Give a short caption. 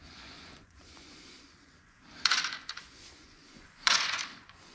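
Four sharp clatters of hard objects being handled and set down.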